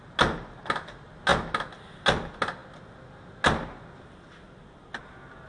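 VW T3 Vanagon door latch and lock mechanism clacking as it is worked by hand, about seven sharp clacks in the first four seconds and a few lighter clicks near the end. The latch is being tested after its broken over-center spring was dealt with, and now holds with good resistance instead of dropping to lock.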